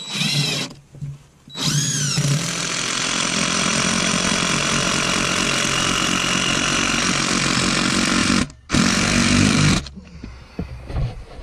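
Cordless DeWalt impact driver driving a long screw through a tyre into a wooden chopping block. A short burst comes first, then a long run of about seven seconds that opens with the motor's whine rising, and a final short burst about nine and a half seconds in.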